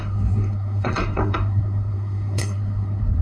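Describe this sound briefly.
Clinks and knocks of a ceramic plate as a slice of cake is handled on it.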